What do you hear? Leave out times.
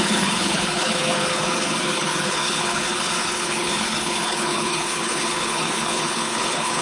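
iRobot Roomba i7+ robot vacuum cleaning a hard laminate floor.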